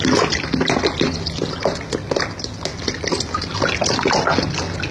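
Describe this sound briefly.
Foamy water sloshing and splashing in irregular bursts, with animal-like whimpering sounds mixed in.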